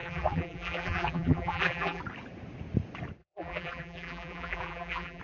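Footsteps wading through ankle-deep seawater over seagrass, an irregular run of splashes and sloshes. The sound cuts out briefly about three and a half seconds in.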